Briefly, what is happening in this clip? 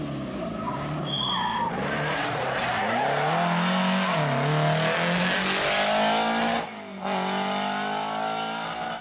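Rally cars at full throttle racing past one after another, engines revving up and dropping with each gear change.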